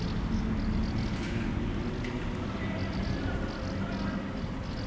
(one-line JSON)
{"title": "Oulu City Theatre, Oulu, Finland - Friday evening in front of the City Theatre", "date": "2020-06-12 19:43:00", "description": "Recorded between the City Theatre and library on a warm summer friday. Lots of people moving towards and from the city. Loud cars and motorbikes going to the parking lot of the library to hang out. Zoom H5 with default X/Y capsule.", "latitude": "65.01", "longitude": "25.46", "altitude": "15", "timezone": "Europe/Helsinki"}